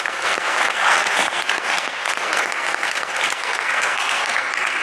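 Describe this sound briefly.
Audience applauding.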